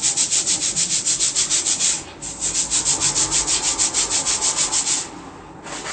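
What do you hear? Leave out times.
Fingers rubbing and fluffing out oiled natural coily hair.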